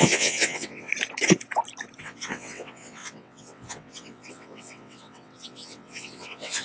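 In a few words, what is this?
eating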